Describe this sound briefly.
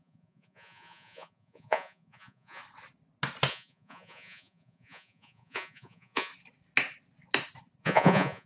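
A trading-card box being opened and its cards handled: cardboard rustling, and cards tapped and set down on a glass counter, making a series of sharp irregular clicks and knocks.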